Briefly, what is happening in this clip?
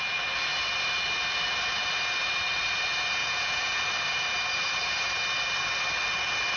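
Aircraft turbine engines running loud.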